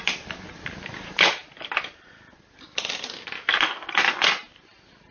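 Plastic roller wheels of a Vax Blade vacuum floor head being popped off the plastic chassis by hand: sharp plastic snaps and clicks. One loud crack comes about one and a half seconds in, then a run of clicks and rattles between about three and four and a half seconds.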